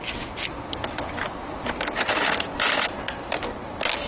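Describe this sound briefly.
Irregular clicks, taps and knocks of an old Kodak folding camera being handled and turned over, its parts clicking against each other and the table.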